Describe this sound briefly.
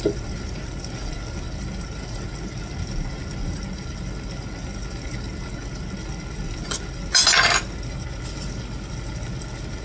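Kitchen work at the counter over a steady low hum.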